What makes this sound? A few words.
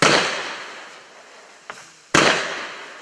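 firework cake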